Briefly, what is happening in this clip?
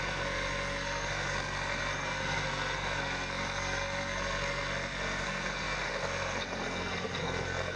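Case 4-390 four-cylinder diesel engine of a 1988 Case 1845C skid steer running steadily.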